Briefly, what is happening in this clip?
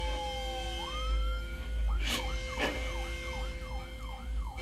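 Emergency vehicle siren sounding in a slow falling wail.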